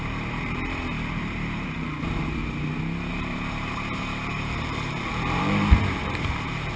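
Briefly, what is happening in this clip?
Side-by-side UTV engine running under load on an off-road trail, its pitch rising and falling again and again as the throttle is worked over the terrain.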